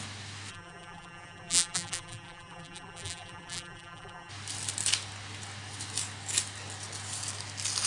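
Shallots being peeled with a kitchen knife over a wooden chopping board: small dry crackles and scrapes of papery skin being picked and cut away, in short clusters about one and a half, four and a half, six and a half and seven and a half seconds in. A steady low hum runs underneath.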